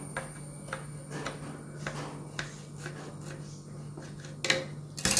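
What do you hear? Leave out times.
Knife cutting through a toasted sandwich on a plate: a run of small, irregular crunchy clicks.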